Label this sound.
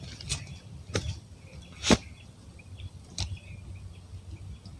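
fishing rod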